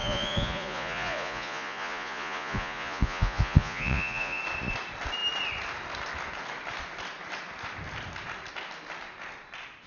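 Audience applauding, dying away toward the end. A few low thumps come about two and a half to three and a half seconds in, and a steady high tone is held for about two seconds near the middle.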